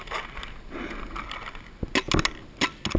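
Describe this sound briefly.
Paintball markers firing.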